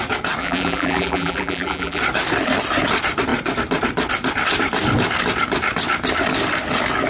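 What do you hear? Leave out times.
Wire whisk beating thick, wet pancake batter in a bowl: rapid, steady strokes that squelch through the batter, with sharp ticks where the wires hit the bowl's side.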